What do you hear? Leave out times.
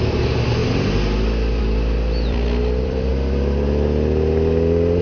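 Sport bike engine through an aftermarket SC-Project exhaust, heard while riding, its pitch rising and falling with the throttle.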